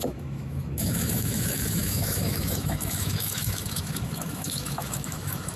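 Water pouring in a steady stream. It starts abruptly about a second in and slowly eases off.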